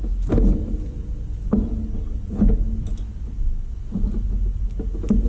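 Handling noise from a large flat screen panel being shifted and lined up on an all-in-one computer's frame. About five soft knocks and bumps sound at uneven intervals over a low rubbing rumble.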